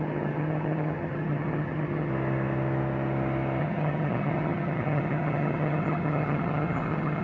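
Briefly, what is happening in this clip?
Small boat's motor running steadily at cruising speed, an even drone that holds the same pitch throughout.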